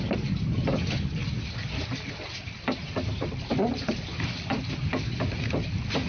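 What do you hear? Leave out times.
Steady low rumble of wind and water around a small wooden fishing boat at sea.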